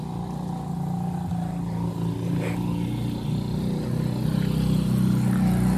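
A motor vehicle's engine running at low, steady revs, growing gradually louder.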